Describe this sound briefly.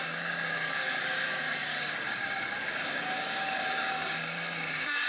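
Radio-controlled hydraulic model excavator (Liebherr R 944 style) working: a steady pump-and-motor whine with a low engine hum that rises and falls as it digs and loads.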